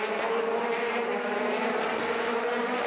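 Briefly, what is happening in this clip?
Endurance race car engines at racing speed, several cars accelerating in turn, each engine note rising in pitch and breaking off at the gear changes, over a continuous background of engine noise.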